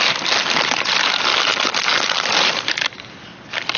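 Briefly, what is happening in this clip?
MRE packaging, a clear plastic bag and stiff brown ration pouches, crinkling and rustling as items are pulled out.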